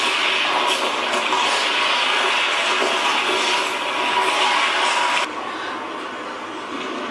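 Loud steady rushing noise from the soundtrack of a projected film. It drops suddenly to a quieter, lower rush about five and a half seconds in, where the footage cuts to another shot.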